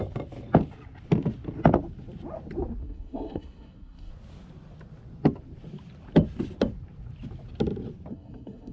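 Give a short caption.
Knocks and clunks on a Hobie Outback fishing kayak out on the water over a low rumble of water against the hull.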